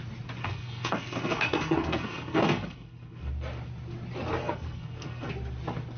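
A run of irregular knocks and clunks of things being moved and handled, the loudest about two and a half seconds in, over a steady low hum.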